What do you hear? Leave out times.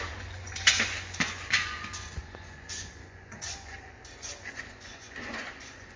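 Scattered metal clinks and knocks as the stainless-steel collection drum of an industrial vacuum is handled.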